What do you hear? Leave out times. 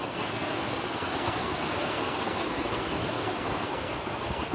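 Heavy rain coming down in a gusty storm wind: a steady rushing hiss, with wind buffeting the microphone as an uneven low rumble.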